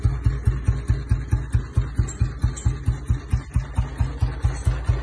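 Royal Enfield Bullet 350's cast-iron single-cylinder engine with a heavy crank, idling through its chrome exhaust. It gives a slow, even thump of about five beats a second.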